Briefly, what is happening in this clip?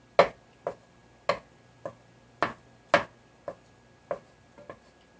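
Wooden spoon knocking against the sides of a pot while stirring melting butter.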